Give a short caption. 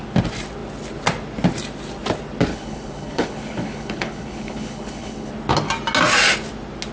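Bench scraper scraping and knocking on a countertop as wet dough balls are pushed and shaped.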